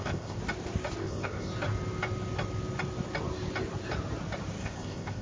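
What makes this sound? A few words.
mantel clock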